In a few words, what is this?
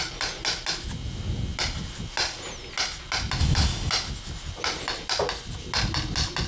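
chalk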